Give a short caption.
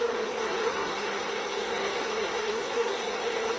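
Black & Decker 20V MAX cordless inflator's battery-powered compressor running steadily, a loud, even drone with a hum, as it pumps up a lawnmower tire toward a 10 PSI preset.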